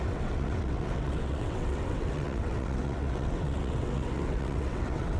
Soundscapes > Urban
The distant, monotonous humming of wind turbines on a cold day, near Vitteaux. Far away a tractor. 2 x EM272 mics